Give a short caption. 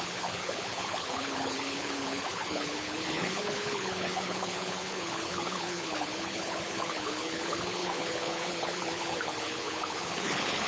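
Fast-flowing irrigation channel water rushing and trickling steadily.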